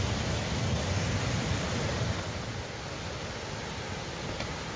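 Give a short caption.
Mountain stream rushing over rocks.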